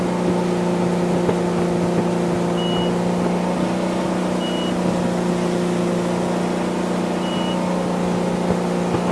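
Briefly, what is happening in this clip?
Ski boat's engine running at a steady 32 mph towing a slalom skier, over the hiss of wind and spray. Eight short high beeps come from the boat's speed-control unit as it passes the entry gate, the six slalom buoys and the exit gate.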